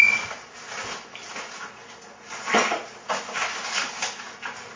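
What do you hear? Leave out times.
Kitchen clatter from someone rummaging at a counter.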